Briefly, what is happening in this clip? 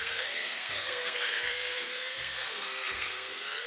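Cordless drill/driver boring a hole into a wooden block, the motor whine wavering in pitch as the bit loads and frees.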